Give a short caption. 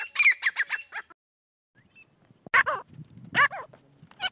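Grey francolin calling.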